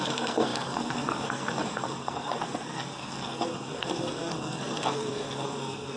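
Thick kidney bean curry bubbling in a pan as a spatula stirs through it, a soft wet simmer with a few small clicks.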